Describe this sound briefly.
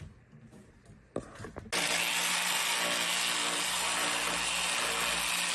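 A few light knocks.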